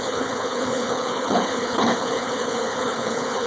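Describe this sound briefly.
Honey bees buzzing steadily around an open hive as a cutout colony is installed into it.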